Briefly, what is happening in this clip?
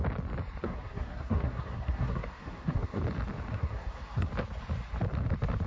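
Wind buffeting the microphone at the open window of a moving passenger train, in uneven gusts over the low rumble of the train running along the track.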